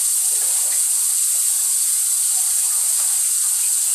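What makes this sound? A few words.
simmering pot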